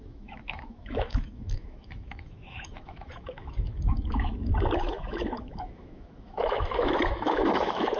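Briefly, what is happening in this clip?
A hooked large spotted seatrout splashing and thrashing at the water's surface as it is fought on a spinning rod, in two bursts.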